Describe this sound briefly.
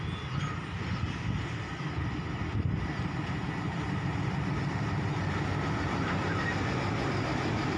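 WDG3A diesel locomotive running past with a steady low engine rumble and the clatter of its train of loaded flat wagons on the rails.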